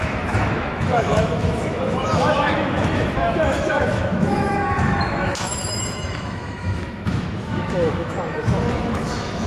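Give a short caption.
Basketball being dribbled and bounced on a hardwood gym court, with short knocks throughout, under players' shouts and calls in a large hall.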